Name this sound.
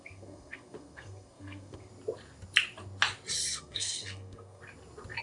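eating noodles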